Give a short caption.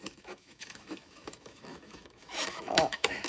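Fingernails clicking and picking at a cardboard advent-calendar door.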